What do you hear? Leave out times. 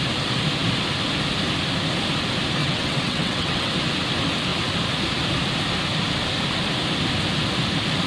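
White-water rapids of a rocky stream rushing over and around boulders: a steady, unbroken rush of water.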